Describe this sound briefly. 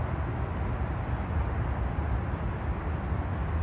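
Steady outdoor rumbling noise, heaviest in the low end and fluctuating.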